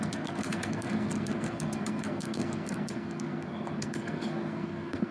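Typing on a computer keyboard: a quick run of key clicks for about three seconds, then a few scattered keystrokes and one sharper click near the end, over a faint steady hum.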